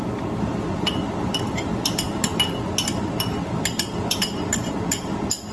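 Sharp, irregular clinks and taps of a utensil against a white ceramic bowl as cooked rice is scraped out, each with a brief ringing tone, over steady background noise.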